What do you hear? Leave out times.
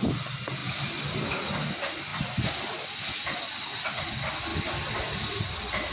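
Outdoor street ambience: a steady hiss with a low rumble of traffic underneath.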